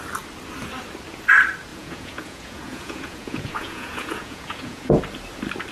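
A person chewing a mouthful of sausage roll: faint mouth and chewing sounds, a short breathy sound about one and a half seconds in, and a single sharp knock about five seconds in.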